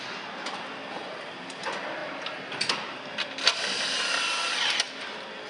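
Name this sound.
power tool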